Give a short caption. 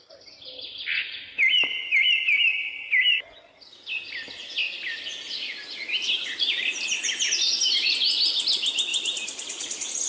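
A bird singing long phrases of rapid chirps and trills.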